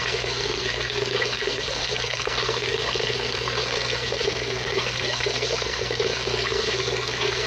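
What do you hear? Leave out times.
Steady hum of running workshop machinery with a rushing noise.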